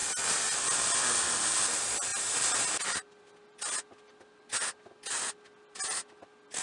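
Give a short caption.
MIG welder arc crackling and sizzling as steel is welded.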